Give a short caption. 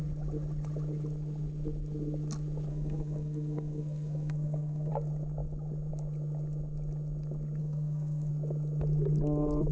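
Water around an underwater camera.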